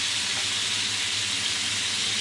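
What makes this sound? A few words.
frying chicken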